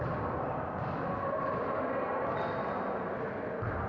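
Echoing gym-hall noise of an indoor volleyball game, with one sharp volleyball hit near the end.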